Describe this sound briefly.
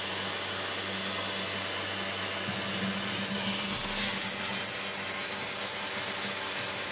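Steady whirr of the electric cooling fan motors on a high-voltage reactor rig.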